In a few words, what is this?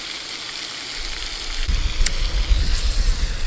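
wind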